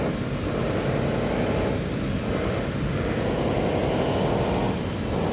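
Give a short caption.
Radio-controlled scale model wheel loader working in sand: a whining motor sound that rises and falls in pitch as it drives and lifts its bucket.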